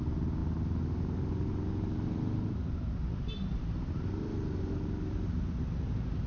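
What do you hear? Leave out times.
Honda CBR250RR engine running through a Leovince LV One aftermarket exhaust with the dB killer fitted, in slow traffic.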